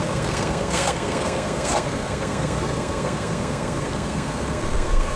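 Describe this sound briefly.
Electric drum drain-cleaning machine running steadily, its cable spinning in a clogged floor drain, with a steady hum.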